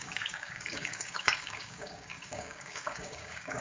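Quartered onions sizzling in hot oil in a frying pan, with the scrapes and light knocks of a wooden spatula stirring them against the pan.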